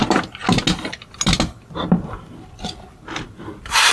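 Unboxing handling noises: a string of short knocks and clicks as the light head and packaging are handled, then a loud crunching rustle of packing material near the end as hands dig into the cardboard box.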